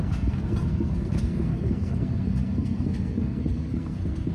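Grey Ferguson TE20 tractor's diesel engine idling steadily, a rapid low chugging.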